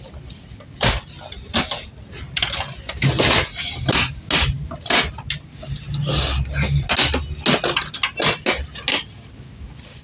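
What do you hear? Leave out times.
Plastic side cover of an HP LaserJet Pro M404dn printer being pressed and worked into place by hand.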